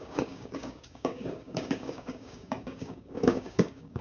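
Light handling noises: about half a dozen separate clicks and taps at irregular intervals, with faint rustling, as hands work at pacifier packaging.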